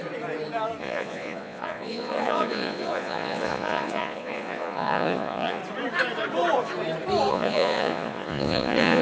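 Chatter of a group of people talking over one another at close range, with several overlapping voices and no single speaker standing out.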